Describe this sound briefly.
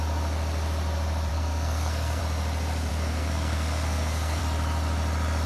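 Diesel engine of a sand-barge tugboat running steadily, a deep, even engine note with no change in speed.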